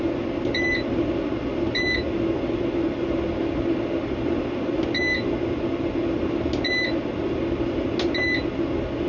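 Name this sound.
inverter beeper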